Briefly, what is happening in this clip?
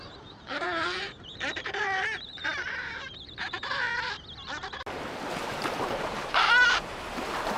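Penguins calling in a colony: overlapping warbling calls with wavering pitch.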